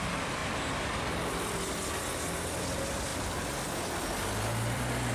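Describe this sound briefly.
Road traffic with buses and motorbikes passing: a steady rush of engines and tyres.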